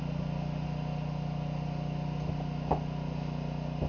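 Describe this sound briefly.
A steady machine drone, like an engine running, with scattered sharp knocks over it.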